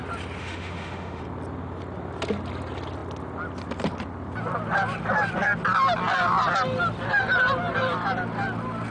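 A flock of geese honking: many short, overlapping calls start about halfway through and are the loudest sound. Beneath them runs a steady low hum, with two sharp clicks before the calls begin.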